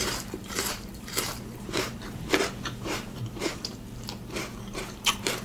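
A person chewing a crunchy raw radish, with crisp crunches about twice a second.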